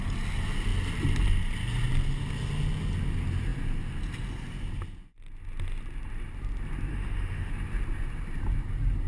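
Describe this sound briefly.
Wind rushing over a camera mounted on the outside of a moving pickup truck, with the truck's engine and tyre noise rumbling underneath.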